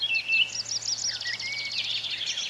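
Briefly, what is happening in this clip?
Songbirds singing, a dense, unbroken stream of quick high chirps and trills.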